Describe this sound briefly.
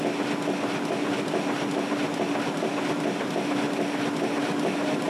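Banknote-production machine applying silver foil stripes to a paper web, running with a dense, rapid clatter over a steady hum.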